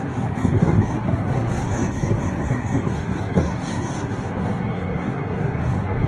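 Mount Washington Cog Railway train running on the rack track as it pulls away: a steady low engine hum under a continuous scraping, grinding noise.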